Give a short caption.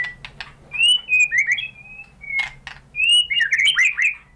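White-rumped shama (murai batu) singing in loud, varied bursts: swooping whistles, harsher chattering notes and quick runs of repeated notes, one phrase after another with short pauses between them.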